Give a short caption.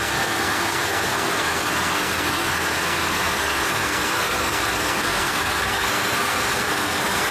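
Table saw motor running steadily at speed, spinning a thick paper disc fitted in place of the steel blade, with no cutting yet.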